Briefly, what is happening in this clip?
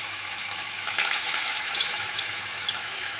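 Pakora batter deep-frying in hot oil in a kadai.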